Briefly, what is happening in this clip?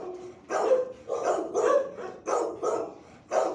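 Dog barking over and over in quick runs of several barks, with short pauses between the runs.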